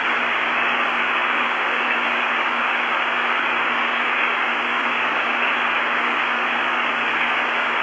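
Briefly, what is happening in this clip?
Steady hiss with a low constant hum from an old, narrow-band broadcast audio line, unchanging throughout, with no other sound on it.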